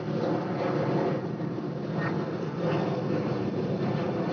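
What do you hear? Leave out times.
Airliner flying low overhead.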